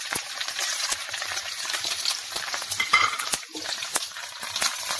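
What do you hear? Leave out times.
Hot oil sizzling and crackling as sliced shallots, dried red chillies and curry leaves hit a pan of mustard seeds: the tempering for a pulissery.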